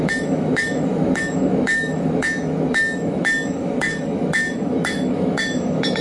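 Blacksmith's hammer striking a half-inch square steel bar on an anvil at an even pace of about two blows a second, each blow with a brief metallic ring. The bar is being drawn out into a smooth taper.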